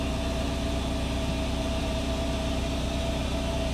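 Steady hum of an idling Fadal CNC vertical machining center, a constant mid-pitched tone over a low drone.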